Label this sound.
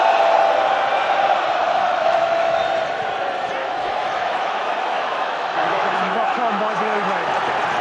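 crowd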